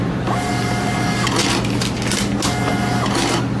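Star receipt printer printing a customer's receipt: two stretches of steady motor whine about a second each, with a few sharp clicks between them.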